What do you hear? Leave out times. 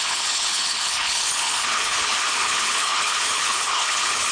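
A large wooden workpiece spinning on a wood lathe, with a turning tool or abrasive scraping along it: a steady, loud hissing rasp that shifts abruptly a few times.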